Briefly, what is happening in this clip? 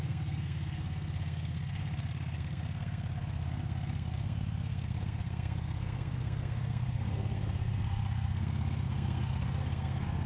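Ducati Panigale V2 sport bike's L-twin engine idling steadily, a deep, even running sound with no revving.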